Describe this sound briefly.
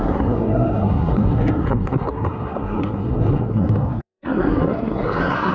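Seawater rushing and splashing around a waterproof GoPro held at water level while riding a wave, with wind buffeting the microphone.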